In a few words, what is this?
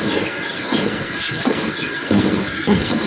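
hand milking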